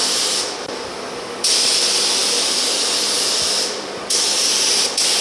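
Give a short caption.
Gravity-feed spray gun spraying clear coat in short passes.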